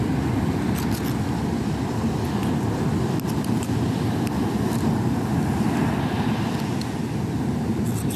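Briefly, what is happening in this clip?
Steady roar of a rough sea breaking on the beach, mixed with wind, with a few faint clicks over it.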